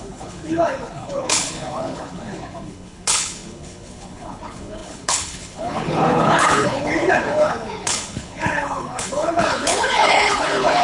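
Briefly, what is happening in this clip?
A sepak takraw ball being kicked back and forth in a rally.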